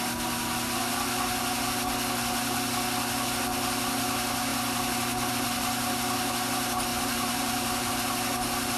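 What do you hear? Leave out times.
Strauch Mad Batt'r electric drum carder running steadily, its motor giving a constant hum with a whir from the turning drums.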